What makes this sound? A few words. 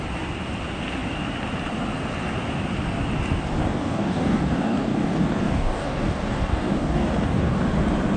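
wind and water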